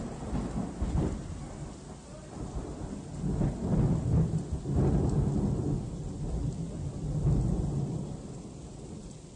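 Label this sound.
thunder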